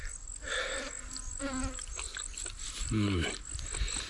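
Flies buzzing close by in short passes, with a brief low grunt from the man about three seconds in.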